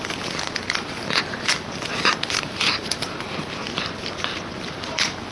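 A string of small irregular clicks and crackles, with one sharper click a little past four and a half seconds in.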